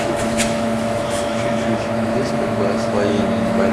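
Chrysler Grand Voyager minivan's engine idling, a steady hum with an unchanging whine above it.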